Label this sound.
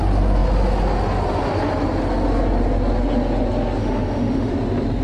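airplane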